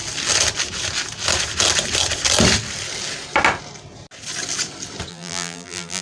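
Outer leaves of a cabbage head crackling and tearing as they are cut at the base with a knife and pulled off by hand: a run of crisp crunches and rustles, loudest a little after two seconds in and quieter in the last few seconds.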